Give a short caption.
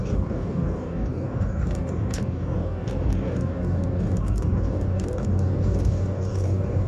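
A car driving at a steady cruising speed, heard from inside the cabin: a continuous low rumble of engine and road noise with a few faint ticks.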